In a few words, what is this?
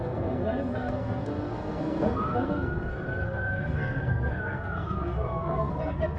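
siren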